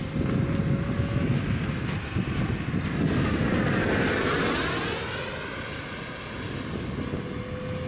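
Radio-controlled F-104 Starfighter model jet flying past, its engine noise rising to a peak about three and a half seconds in, with a sweeping, phasing sound at its closest point, then fading as it moves away.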